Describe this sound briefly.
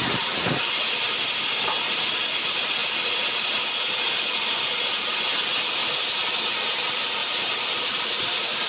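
Large vertical band saw running and cutting lengthwise through a pine log, a loud steady hiss.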